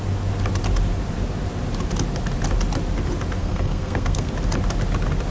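Typing on a computer keyboard: quiet, irregular keystrokes in short runs, over a low steady hum.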